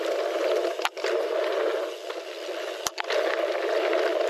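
Steady rushing noise of wind and tyres on a ride camera's microphone while mountain biking on a woodland trail. The sound cuts out for an instant with a click twice, about a second and a half and three seconds in.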